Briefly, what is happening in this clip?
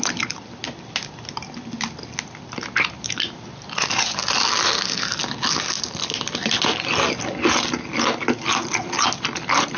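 Crispy battered fried king prawn bitten and chewed close to the microphone.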